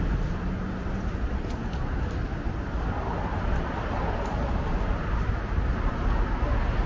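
City street ambience: a steady low rumble of traffic with faint voices and scattered light ticks.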